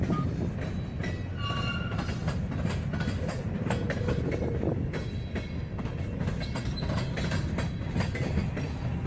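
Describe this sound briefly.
Freight cars of a long freight train, centerbeam flatcars and covered hoppers, rolling steadily past close by. Their wheels click-clack over the rail joints over a continuous rumble, with a few brief high-pitched wheel squeals now and then.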